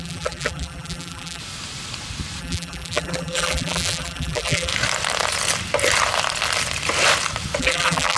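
Small shellfish in their shells stir-frying in a pan on a portable gas stove: a steady sizzle, with shells clattering and a spatula scraping the pan as they are stirred, busier from about three and a half seconds in.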